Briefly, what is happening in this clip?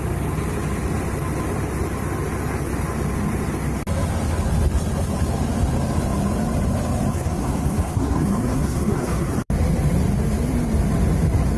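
Tractor-powered maize thresher (sheller) running steadily under load: the tractor engine and the machine's drum run loud, and shelled corn streams from the delivery chute.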